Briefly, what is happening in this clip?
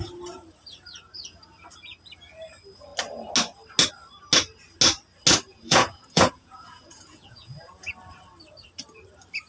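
A hand tool chopping wood on a block.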